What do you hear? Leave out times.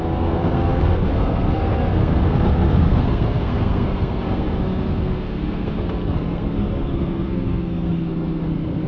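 Sport motorcycle engine accelerating hard.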